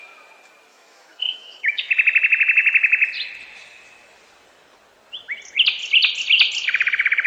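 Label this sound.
songbird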